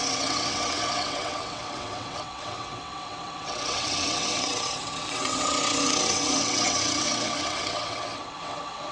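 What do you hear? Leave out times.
Carbide turning tool cutting the inside of a spinning wooden bowl on a lathe.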